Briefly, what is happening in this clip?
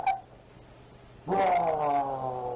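A man's voice making two drawn-out, wavering non-word vocal sounds.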